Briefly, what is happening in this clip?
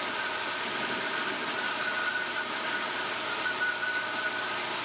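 Metal lathe running steadily while a parting tool cuts into a thin, unsupported piece of metal.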